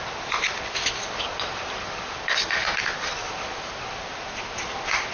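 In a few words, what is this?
plastic parts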